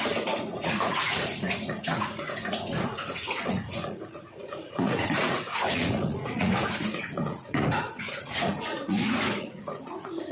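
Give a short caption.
Thick masala curry paste bubbling in a pan under a glass lid, with irregular pops and spits.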